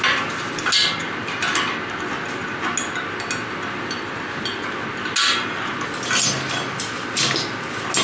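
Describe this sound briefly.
Irregular small metal clicks and clinks from a hex screwdriver and screws working against a steel motor mounting plate, as a stepper motor is screwed onto it.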